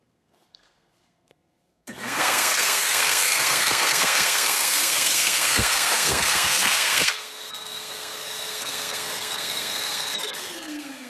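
A KINGWE JetDry KW-1000 high-speed hand dryer, an Xlerator copy, kicks on about two seconds in and blasts air onto a hand, with a loud rush over a steady motor whine. About seven seconds in the rush drops off sharply as the hand is withdrawn, while the motor keeps whining. Near the end the dryer cuts out and the whine falls steadily in pitch as the motor spins down.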